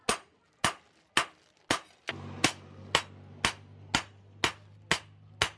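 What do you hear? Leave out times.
Hand hammer striking steel on a metal post anvil, in sharp ringing blows.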